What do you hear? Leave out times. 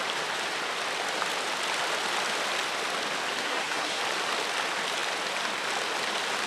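River whitewater rushing steadily down rock ledges in a small falls, a continuous even roar of water.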